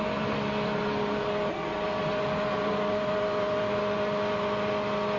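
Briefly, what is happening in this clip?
Demolition derby car engine held at steady high revs as the car pushes against another wreck with its wheels spinning.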